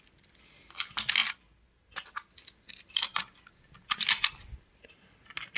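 Small sharp plastic clicks and taps in several quick clusters as the power-switch and LED boards of an opened FrSky Taranis QX7S transmitter are handled and fitted back into its plastic case.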